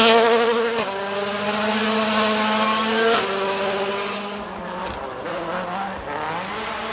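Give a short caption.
Rally car engines revving hard on a gravel stage, climbing in pitch and dropping sharply at each gear change, over and over.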